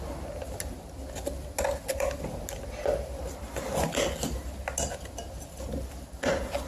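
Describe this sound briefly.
Irregular clicks, scrapes and taps of a screwdriver working at a plastic lamp holder on a metal lamp base.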